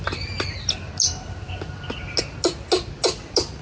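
Soft, quiet clicks and smacks of a baby monkey being spoon-fed fruit, coming faster, about three a second, in the second half, with a faint high squeak about half a second in.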